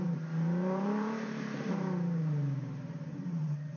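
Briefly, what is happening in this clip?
Nissan 370Z's 3.7-litre V6 revved repeatedly at standstill through a stainless steel aftermarket exhaust: a string of quick throttle blips that rise and fall.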